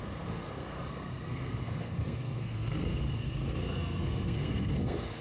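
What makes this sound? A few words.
ATV engine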